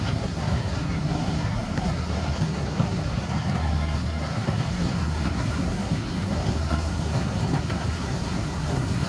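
Small tracked rice combine harvester running steadily while cutting ripe rice: a continuous low engine drone with the noise of its cutting header and threshing machinery.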